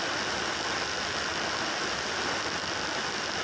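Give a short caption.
Motor and propeller of an FPV model aircraft running steadily in flight, mixed with wind rush, heard from the onboard camera.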